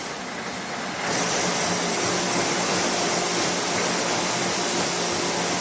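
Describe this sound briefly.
TMT wire straightening and cutting machine running: a loud, steady mechanical whir with a hum as the wire feeds through the straightening rollers.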